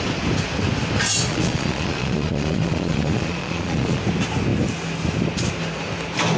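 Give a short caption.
Wet dhoop cutting machine running with a steady mechanical hum, broken by a few sharp clicks.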